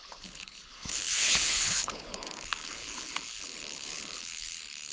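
Fly reel's click-and-pawl drag buzzing as a hooked carp runs and pulls line off the reel. It is loudest for about a second near the start, then keeps buzzing more quietly.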